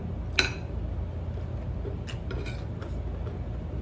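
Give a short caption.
Metal spoon scraping and clinking against a ceramic plate of fried rice: a few scattered sharp clinks.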